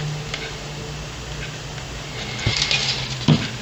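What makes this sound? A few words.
paper handling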